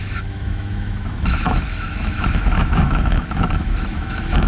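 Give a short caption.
Volkswagen T5 van driving along a town road, its engine and tyre noise heard from inside the cab as a steady rumble, with a few short knocks as it runs over the uneven surface.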